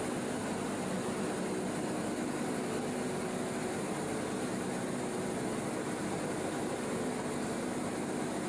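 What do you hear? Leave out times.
Double-shaft multi-rip saw running: a steady, loud machine noise from its spinning saw arbors and turning feed rollers.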